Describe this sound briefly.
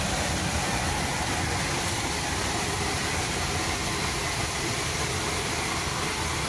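ANYSORT VM colour sorter running while sorting mung beans, a loud, steady machine noise with a low rumble under a constant hiss and a faint high whine.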